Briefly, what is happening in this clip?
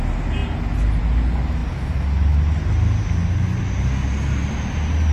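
Outdoor background noise in a city park: a steady low rumble that swells and eases, typical of surrounding city traffic.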